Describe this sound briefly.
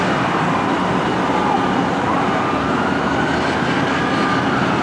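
Emergency vehicle siren wailing, its pitch rising and falling slowly and repeatedly, over steady background hum.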